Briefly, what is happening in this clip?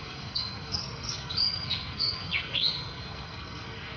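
Birds calling in repeated bursts of short, sharp, high notes that sweep downward.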